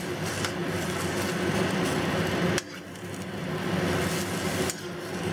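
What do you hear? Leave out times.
Chrysanthemum greens sizzling in a hot wok of oil and sauce while being tossed with metal tongs, with clicks and scrapes of the tongs against the pan over a steady hum.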